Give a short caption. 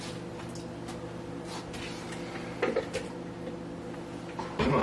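Kitchenware handled off to the side.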